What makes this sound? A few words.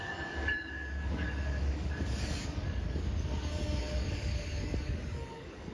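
train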